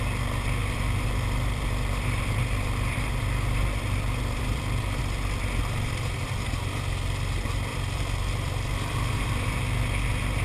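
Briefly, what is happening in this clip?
A four-wheeler (ATV) rolling along a dirt road behind a dog team: a steady low engine hum with tyre rumble, unchanging throughout.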